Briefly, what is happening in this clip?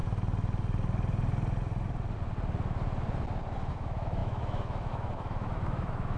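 Honda H'ness CB350's single-cylinder engine and exhaust running at a steady cruise, a dense low thump.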